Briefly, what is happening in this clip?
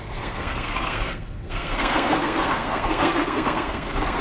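Road bicycle riding over a rough concrete lane.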